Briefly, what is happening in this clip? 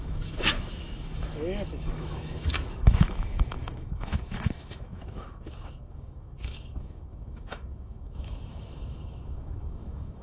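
Handling sounds of a spinning rod and reel being worked during a slow lure retrieve: scattered light clicks, knocks and scrapes over a low rumble.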